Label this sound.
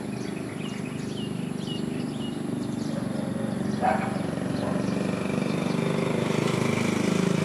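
vehicle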